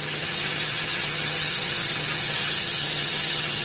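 Hot air rework gun blowing steadily: a constant rushing hiss of air with a low, even hum from its fan, as it heats a surface-mount chip's solder joints to desolder it.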